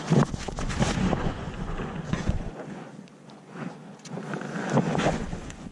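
Wind rumbling on the microphone, with rustling and knocks. The loudest is a sharp knock about half a second in; the rumble drops away about halfway through.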